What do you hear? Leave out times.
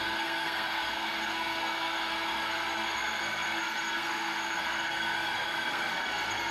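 Cordless Looftlighter X fire starter running its blower steadily, pushing air into charcoal briquettes that are already glowing to build up the embers.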